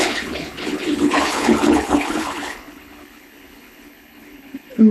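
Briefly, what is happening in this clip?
A newly installed toilet's first flush.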